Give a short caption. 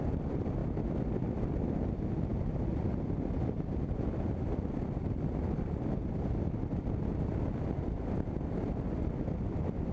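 Steady rush of wind buffeting a wing-mounted camera on a high-wing single-engine light aircraft rolling along the runway, mixed with the aircraft's engine and propeller noise.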